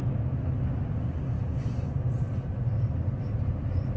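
Semi-trailer truck cruising on the highway, heard from inside its cab: a steady low engine and road rumble.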